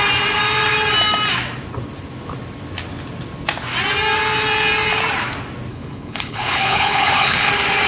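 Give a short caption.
The electric track-drive motors of a homemade RC Johnny 5 robot whine as it is driven in spurts.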